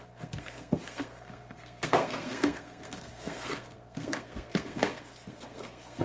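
Cardboard shipping box being opened by hand: packing tape scraped and pulled off the seam, then the cardboard flaps rustling and knocking as they are folded back. Irregular scrapes and knocks, with a longer ripping sound about one and a half seconds in.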